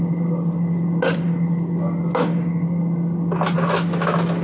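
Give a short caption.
Metal ladle clinking and scraping against a large metal pan while pressing dry rice vermicelli (bihon) into the broth.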